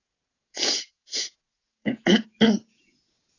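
A person clearing their throat: two short breathy sounds, then three quick harsher voiced pushes about a second later, the last two loudest.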